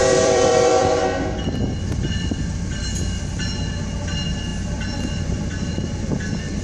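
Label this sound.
train horn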